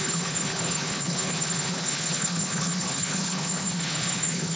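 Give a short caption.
Marine One, a Sikorsky VH-3D Sea King helicopter, running steadily on the ground: a loud, even rumble of turbines and rotor with a thin, steady high turbine whine over it.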